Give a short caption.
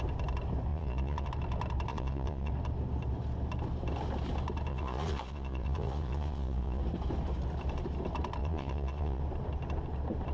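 Jeep running along a rocky off-road trail: a steady low engine rumble with frequent rattles and knocks from the vehicle.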